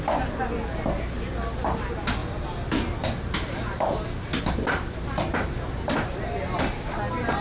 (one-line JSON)
{"title": "彰化民生市場, Changhua City - Walking in the traditional market", "date": "2017-03-18 09:05:00", "description": "Walking in the traditional market", "latitude": "24.08", "longitude": "120.55", "altitude": "24", "timezone": "Asia/Taipei"}